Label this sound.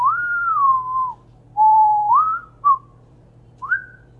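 whistling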